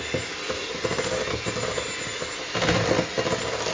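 Handheld electric mixer running steadily, its beaters working flour into a wet biscuit dough of creamed butter, sugar and eggs in a stainless steel bowl.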